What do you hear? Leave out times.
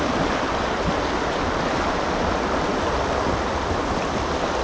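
Mountain stream flowing over a riffle: a steady, even rush of running water.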